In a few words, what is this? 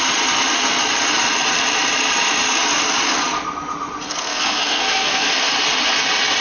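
cut-off saw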